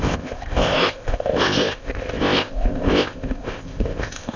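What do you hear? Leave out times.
Close-miked biting and chewing of soft freezer frost and snowy ice: squeaky crunches in quick succession.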